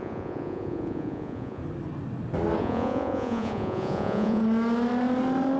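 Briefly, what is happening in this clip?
Sports cars, among them Nissan GT-Rs and a McLaren, pulling away hard one after another. Each engine note climbs in pitch and drops back at the gear changes.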